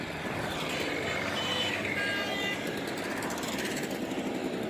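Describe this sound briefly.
A stream of Simson two-stroke mopeds and Schwalbe scooters riding past one after another, their small engines running steadily and changing pitch as each one goes by.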